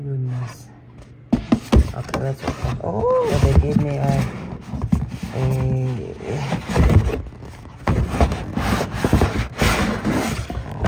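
A book being slid out of a stiff paper envelope, with the paper rustling and scraping and a few sharp crinkles. A drawn-out, falling wordless 'ooh' comes near the start, and two more short wordless voice sounds come in the middle.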